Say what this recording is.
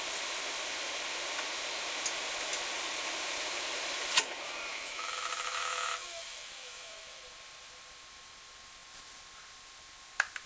ibm personal system 2 power on self test bootstrapping power off
This is IBM personal system 2 computer powering on, tthen POST, bootstrap and lastly power off.